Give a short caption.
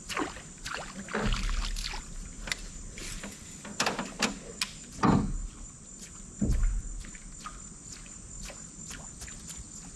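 A steady high-pitched drone of insects.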